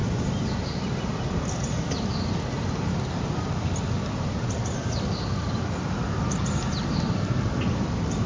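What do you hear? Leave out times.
Outdoor ambience.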